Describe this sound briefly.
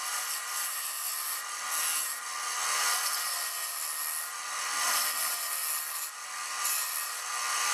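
Wood lathe running while a gouge hollows the inside of a spinning blank of scrap 2x8 softwood construction lumber: a steady, uneven scraping cut with a thin steady tone from the lathe underneath.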